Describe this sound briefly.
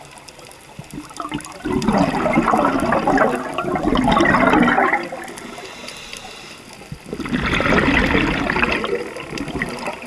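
Scuba diver breathing underwater through a regulator.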